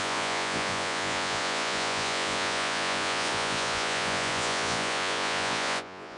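Steady rushing of a river's flowing water, an even hiss with no breaks, cutting off abruptly near the end.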